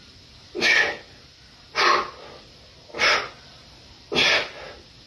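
A man breathing out hard in short bursts, one with each barbell bench-press rep, four times at an even pace of about one every 1.2 seconds.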